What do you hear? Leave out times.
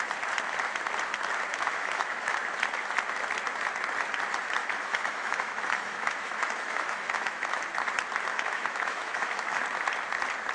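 A large crowd applauding steadily, a long ovation of dense clapping that does not let up.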